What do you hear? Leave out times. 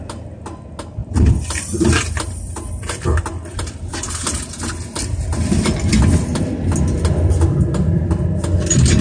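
Scattered light clicks and small rattles, with no steady machine sound.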